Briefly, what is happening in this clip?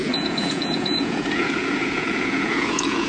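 Electric baby-bottle warmer beeping.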